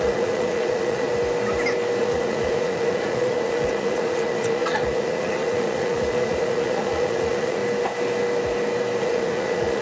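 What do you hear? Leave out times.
A steady mechanical drone with a constant hum that never changes in level, from a running machine such as a shop fan, heater or extractor.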